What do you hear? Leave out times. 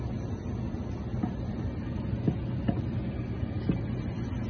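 Steady low background hum with a handful of light clicks and knocks scattered through, from kitchen items handled around a small stainless saucepan on a glass-top stove.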